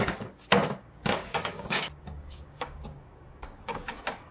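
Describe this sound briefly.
Corded electric jigsaw cutting plywood.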